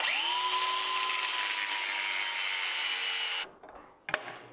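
Handheld DeWalt angle grinder spinning up to a steady high whine and cutting small steel tabs for about three and a half seconds, then cutting off abruptly. A single sharp click follows near the end as the welder is switched.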